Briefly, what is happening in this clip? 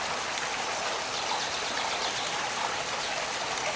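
Small garden-fountain waterfall pouring over rocks into a pond, a steady splashing rush.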